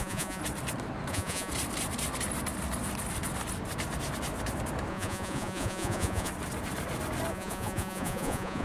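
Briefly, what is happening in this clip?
A cloth rubbed rapidly back and forth over a black leather shoe, buffing layers of wax polish to a shine: a continuous rough swishing of quick strokes.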